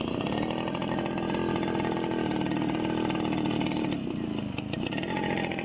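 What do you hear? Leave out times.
Yamaha RX two-stroke single-cylinder motorcycle engine running while ridden, with its buzzing exhaust note.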